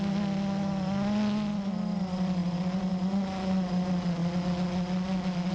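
Drone's electric motors and propellers humming steadily in flight, heard from its onboard camera; the pitch wavers and dips briefly about two seconds in as the throttle changes, then holds.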